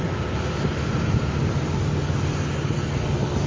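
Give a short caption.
A motor vehicle travelling along a road: a steady engine hum and road noise, with wind buffeting the microphone.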